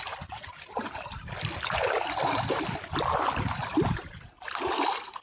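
Shallow water sloshing and splashing around a person's legs as he wades step by step, with a few louder splashes.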